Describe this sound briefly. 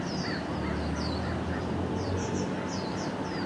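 Many birds chirping continuously in short high-pitched chirps, over a low engine hum that now and then rises and falls in pitch.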